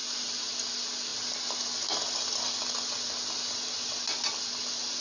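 Hot oil sizzling steadily as bread-coconut balls deep-fry in a kadai, with a few sharp pops, one about two seconds in and another near four seconds.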